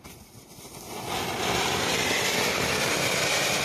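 Cone fountain firecracker (anar) spraying sparks: a steady rushing hiss that builds over the first second and a half, then holds loud.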